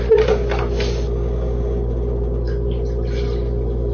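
A single sharp knock about a third of a second in, over a steady low hum; near the end, faint pouring as half-and-half runs from its carton into a measuring cup.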